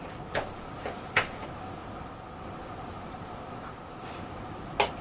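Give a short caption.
Scattered clicks and knocks of an ABS plastic Iron Man Mark 7 helmet being put on and handled.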